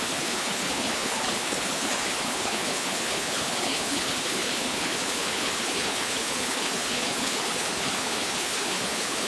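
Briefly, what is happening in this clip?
Waterfall: a steady, unbroken rush of falling water, even in level throughout.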